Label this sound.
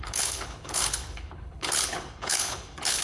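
ratchet wrench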